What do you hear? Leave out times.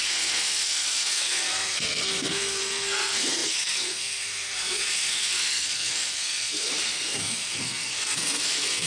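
Compressed air hissing from a Quik-Shot inversion unit as it blows a cured-in-place liner into a drain pipe.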